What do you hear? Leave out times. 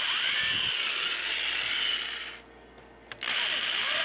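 Electric drill with a twist bit widening the vent holes in a water heater thermostat's metal housing to 5/16 inch, its pitch rising and falling as the bit bites.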